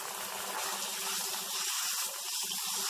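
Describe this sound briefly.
Soy sauce sizzling and bubbling steadily in a hot wok with fried aromatics and crushed rock sugar, swelling briefly a few times.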